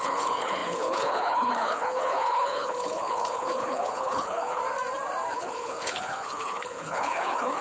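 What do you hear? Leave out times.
A house full of caged brown laying hens clucking and calling together, a steady chorus of many overlapping wavering calls.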